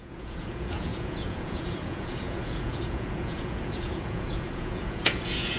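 1991 Trane XE1000 Weathertron heat pump outdoor unit starting up in cool mode: a sharp click about four and a half seconds in, typical of the contactor pulling in, then the compressor comes on with a steady whine. Before that, a low steady background with faint bird chirps.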